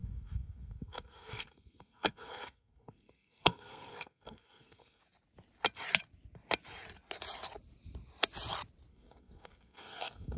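A knife cutting a crisp apple into pieces on a stainless steel camping plate: a series of sharp clicks as the blade meets the plate, each followed by a short scraping cut, at irregular intervals of about a second.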